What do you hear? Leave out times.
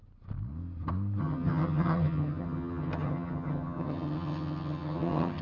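2009 Honda Civic with a K&N intake and Magnaflow axle-back exhaust, accelerating hard away from the car's standstill start.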